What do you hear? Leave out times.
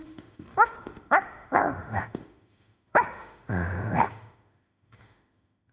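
A person making short bark-like yips and calls, about half a dozen with pauses between them, each bending up and down in pitch. These are attention-getting noises aimed at a puppy being photographed.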